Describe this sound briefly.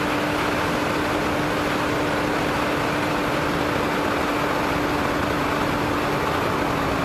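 Remote-control foam plane in flight, heard from its onboard camera: a steady motor and propeller drone under wind rushing past the microphone.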